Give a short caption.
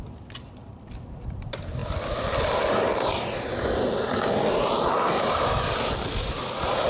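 Skateboard wheels rolling over rough concrete, the roar swelling and fading as the board passes.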